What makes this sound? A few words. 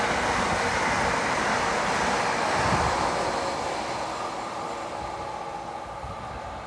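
freight train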